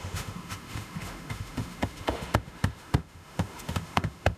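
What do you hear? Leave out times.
Hands patting and pressing a floured ball of Ossetian pie dough flat on a wooden board: a quick, uneven run of soft slaps.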